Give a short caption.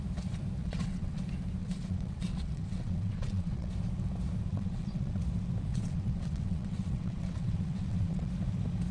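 Wind buffeting the camera microphone as a steady low rumble, with cars passing on a slushy, snow-covered street.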